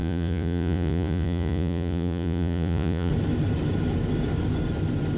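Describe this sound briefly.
John Deere 624J wheel loader's diesel engine running steadily at working speed while plowing snow, heard inside the cab. A faint high whine comes and goes over the engine.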